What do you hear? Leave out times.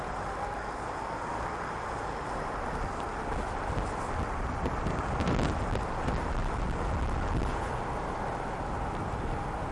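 Wind rushing over a moving rider's camera microphone.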